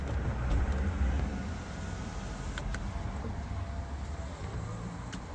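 Steady low rumble of a car, heard from inside its cabin, with a couple of light clicks about two and a half seconds in.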